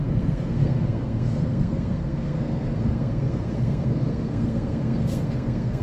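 Steady running noise of a rail vehicle on the move: a continuous low rumble with a steady hum.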